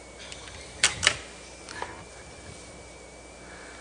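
Two sharp clicks a moment apart about a second in, then a fainter tick, over quiet room tone with a faint steady high whine. They come from handling an acoustic guitar and its pickup while getting its signal into the sound system.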